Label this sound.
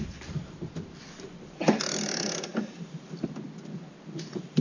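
ratchet wrench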